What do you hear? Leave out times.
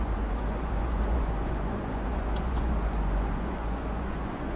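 Scattered faint clicks of a computer mouse and keyboard over a steady low hum.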